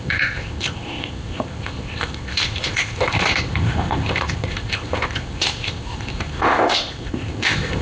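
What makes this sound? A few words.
crab shell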